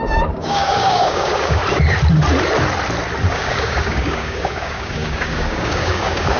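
Swimming-pool water splashing and sloshing in a steady rush, with a few low thumps about one and a half seconds in. A brief high voice is heard near the start.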